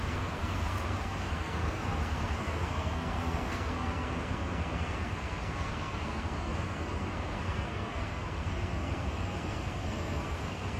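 Steady outdoor city background noise, a constant low rumble under an even hiss.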